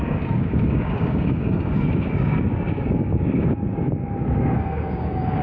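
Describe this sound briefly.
An aircraft passing overhead, its engine tone a thin whine that slowly falls in pitch, over a steady low rumble.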